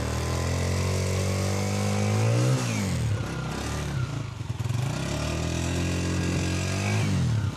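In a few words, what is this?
motorcycle engine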